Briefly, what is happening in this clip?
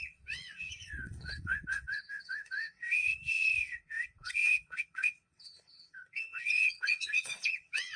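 Oriental magpie-robin (kacer) singing: a long run of loud whistled phrases, with fast repeated notes and harsh chattering notes between them.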